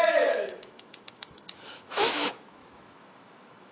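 A man's sung note trailing off at the end of a line, followed by a quick run of a dozen or so sharp clicks that thin out. About two seconds in comes a short hissing burst.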